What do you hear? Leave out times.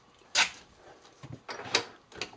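Scattered clicks and knocks of handling while the wood lathe is stopped.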